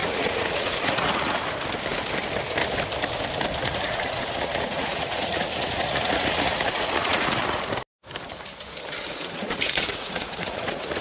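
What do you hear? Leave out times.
Lego 12V train running on its track, heard from on board: a steady rattling whir with many small clicks from the wheels and track.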